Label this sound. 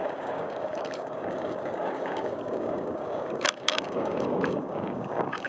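wheels rolling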